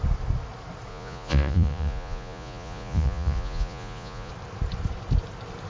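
Tap water running from a faucet and splashing onto an aluminum panel and into a utility sink, with several dull knocks and one sharp knock about one and a half seconds in as the panel is handled in the sink.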